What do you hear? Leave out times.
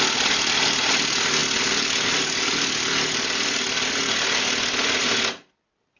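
Cordless DeWalt impact driver hammering large hex-head bolts through a TV bracket's wall plate into wall fixings. It runs in several long stretches with short pauses between them.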